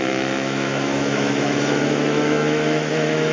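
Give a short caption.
Small camera drone's propellers whining loudly as it spins up and flies.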